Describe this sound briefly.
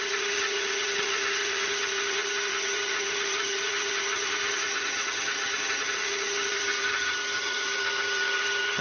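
Router motor running at full speed with a steady high whine as its two-flute bit mills aluminum angle.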